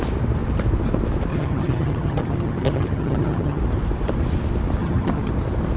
Calle Francisco Tomás y Valiente, Madrid, España - Francisco Tomás y Valiente Street
The Street has two roads. In the center there are trees and stone benches. I sit down on one bench and switch on the microphone. People moves around me. It can be heard steps and conversations. Men and women voices. One bicycle pass. There are two girls speaking English. Someone coughs. One man is dragging a trolley in the way to the station. Another bicycle: this time the wheels sound can be heard. Someone dragging other trolley. Steps of rubber boots.
Recorded with a Zoom H4n